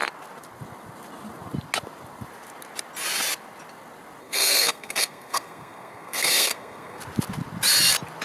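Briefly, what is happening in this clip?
Steel-rod fire-bowl frame handled on pavement.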